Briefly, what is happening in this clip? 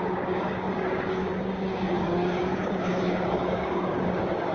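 High-pressure drain jetter running steadily, a constant engine and pump hum under the hiss and rush of water jetting through a concrete box culvert and pouring out the far end.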